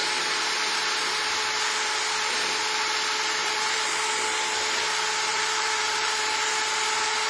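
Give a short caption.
Cuisinart electric hand mixer running steadily, its beaters whipping egg whites in a glass bowl for meringue.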